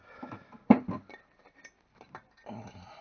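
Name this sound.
oil cooler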